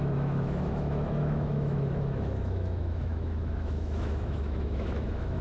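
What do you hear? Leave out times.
Side-by-side UTV engine running as it drives over a rough dirt track. Its note rises and falls several times as the throttle is opened and eased.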